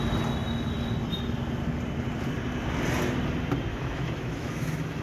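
Car's engine and road noise heard from inside the cabin while driving, steady throughout, with a low hum that fades about three and a half seconds in.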